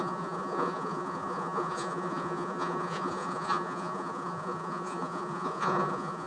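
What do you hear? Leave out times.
Television soundtrack picked up off the set's speaker, with no dialogue.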